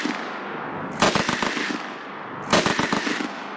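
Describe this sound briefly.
Lewis Mk 1 .303" light machine gun fired one shot at a time.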